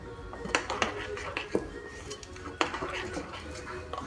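Yellow plastic scoop knocking against a glass mixing bowl as flour is added to dough: a handful of sharp clinks spread over a few seconds.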